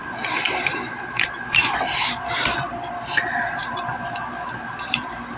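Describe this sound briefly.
Scattered small metallic clicks and taps, with a few short scrapes, from handling a clock's mainspring barrel and its arbor with pliers and a pointed tool.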